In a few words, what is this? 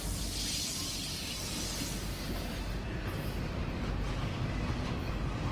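freight train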